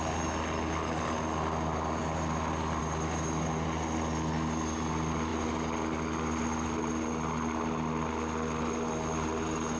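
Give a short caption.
Eurocopter EC665 Tiger attack helicopter flying low and slow into a hover, its rotor beating steadily under a high turbine whine.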